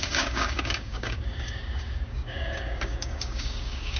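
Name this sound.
paper handling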